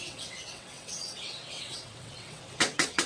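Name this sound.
spatula stirring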